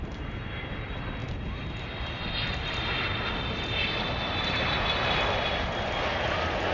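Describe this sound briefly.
Airliner's engines passing at close range.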